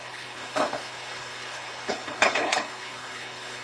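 Wooden spatula scraping and knocking against metal cookware as cooked dal is scraped from a pressure cooker into a pan and stirred, in two short bursts: one about a second in and a longer one past the two-second mark. A steady low hum runs underneath.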